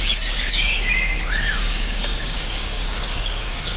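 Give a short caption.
Songbirds singing.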